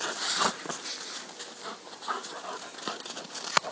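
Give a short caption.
Briard dog panting faintly in short irregular puffs, with scattered soft crunches as it moves about in the snow.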